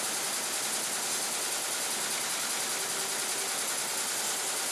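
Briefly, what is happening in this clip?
Multi-head computerised embroidery machine running, its row of needle heads stitching together in a loud, steady mechanical racket.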